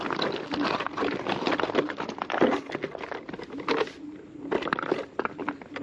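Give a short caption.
Pneumatic off-road tyres of a Varla Eagle One electric scooter crunching and crackling over loose gravel and rock, with many small clicks and rattles.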